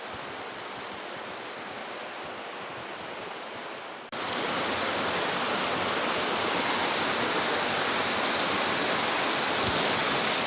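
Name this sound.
waterfall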